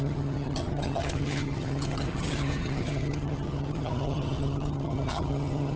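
Steady low machine hum with a handful of light clicks and taps from a hand handling a measuring rod against stacked wooden pieces.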